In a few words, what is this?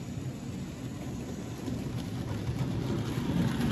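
model train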